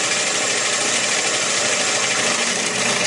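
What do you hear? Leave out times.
Old drill press running with a twist bit cutting into a stainless steel cigarette-lighter cap, the motor's steady hum underneath.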